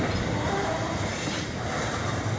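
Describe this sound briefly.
Freight train of Herzog ballast hopper cars rolling past close by: a steady rumble of steel wheels on rail, with brief faint wheel squeals.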